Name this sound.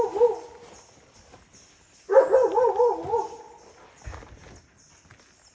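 dog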